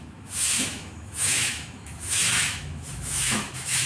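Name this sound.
broom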